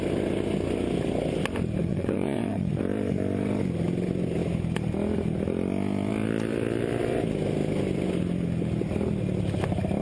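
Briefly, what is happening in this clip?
Dirt bike engine heard from onboard the rider's own bike, revving up and down with the throttle over the trail, with knocks and rattles from the bike over bumps.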